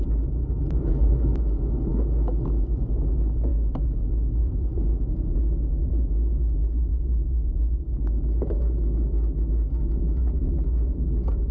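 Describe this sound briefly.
Wind buffeting the microphone of a bicycle-mounted camera while riding, a loud steady rumble, mixed with tyre noise on asphalt and scattered small clicks and rattles from the bike.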